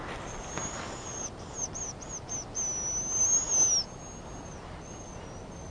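A bird whistling high and thin: a long note, a quick run of short notes, then a longer note that stops about four seconds in, followed by fainter short whistles.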